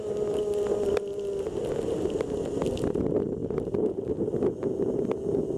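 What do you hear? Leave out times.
Rotax Max 125cc single-cylinder two-stroke kart engine, heard onboard, revving up and falling away again and again as the kart lifts off for corners and accelerates out of them.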